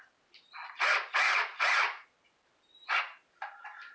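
Cordless drill driving a Robertson screw into a wooden upright in short bursts: three quick pulses about a second in, then one more near the end.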